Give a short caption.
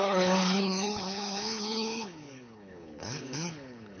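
Radio-controlled off-road truck's motor running under repeated throttle bursts.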